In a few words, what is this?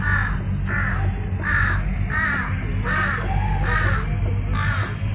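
animal call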